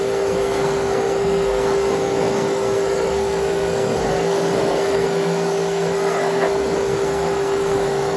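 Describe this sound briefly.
Pressure washer running steadily, a constant hum under the hiss of its water jet as it rinses foam off a motorcycle.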